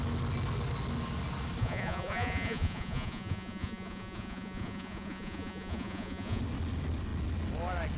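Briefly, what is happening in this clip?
Union Pacific freight locomotive sounding its multi-chime air horn at a grade crossing.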